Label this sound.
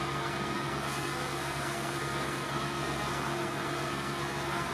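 engine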